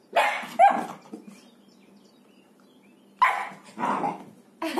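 Young pit bull puppy barking in short bursts: two quick barks near the start, two more past the middle and a longer run near the end.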